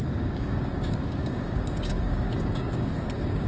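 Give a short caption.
Steady low rumble of a car driving along at an even speed: tyre and engine noise with no rise or fall.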